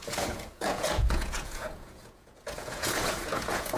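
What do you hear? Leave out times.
A cardboard trading-card hobby box being torn open and its card packs handled.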